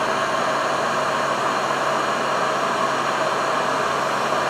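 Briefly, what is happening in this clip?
Electric heat gun running steadily, blowing hot air onto the aluminium crankcase of a small nitro RC engine: a constant rush of air with a faint steady motor hum underneath.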